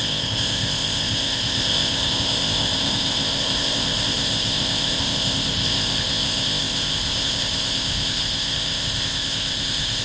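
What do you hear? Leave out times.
Steady dusk ambience at a beach: a constant high-pitched insect drone with a low wash of surf underneath, with no breaks or changes.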